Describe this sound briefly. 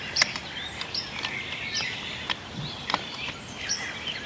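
Birds chirping steadily with scattered sharp clicks of pipe wrenches on a water-line fitting.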